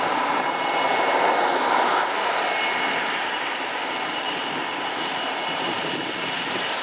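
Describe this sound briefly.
Spitfire and Hurricane, WWII piston-engined fighters, flying past together.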